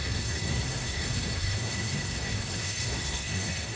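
Freight train gondola cars rolling past on a sharp curve: a steady rumble of wheels on rail with a constant high wheel squeal over it.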